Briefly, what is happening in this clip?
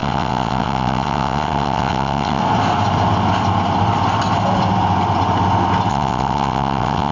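Renault tractor's diesel engine and Welger combined round baler-wrapper running while baling and wrapping haylage.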